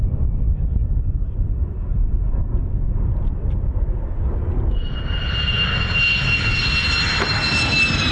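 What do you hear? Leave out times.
F-15E Strike Eagle's twin turbofan engines.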